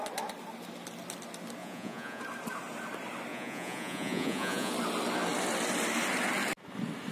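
Outdoor street noise: a passing vehicle's engine and tyre noise swelling louder over several seconds, then cut off suddenly near the end.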